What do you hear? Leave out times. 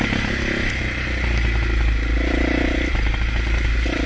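Motorcycle engine running under way, its pitch rising and falling again and again as the throttle is opened and closed.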